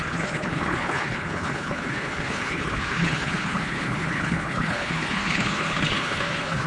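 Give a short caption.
Steady vehicle noise.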